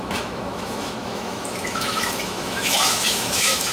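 Crumbly streusel topping sprinkled by hand onto the pies, loose crumbs falling onto the metal muffin tin. It is faint at first and grows louder for a moment about three seconds in.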